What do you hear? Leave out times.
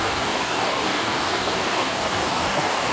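Running water of a small stream, a steady rushing.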